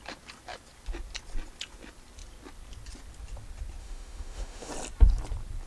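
Close-miked chewing with many small wet clicks, then a short slurp of cold naengmyeon noodles a little after four and a half seconds in.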